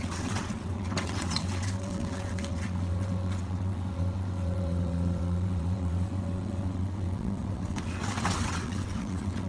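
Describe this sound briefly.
Komatsu PC200LC hydraulic excavator's diesel engine running steadily under load with a thin steady whine over it, while the bucket tears into the wooden house.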